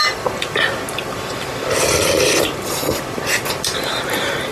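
Eating noodles from a bowl: a sharp click of the spoon against the bowl just after the start, a short slurp about two seconds in, and a few lighter taps of the utensils near the end.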